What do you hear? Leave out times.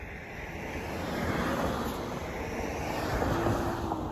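A large truck's engine running steadily with a low hum.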